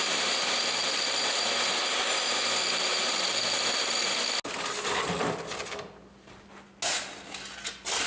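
Table saw running and ripping a sheet of extruded polystyrene foam insulation board: a steady loud whine that cuts off suddenly about four and a half seconds in. Then a shovel scraping and striking hard, rocky dirt, with a few sharp strikes near the end.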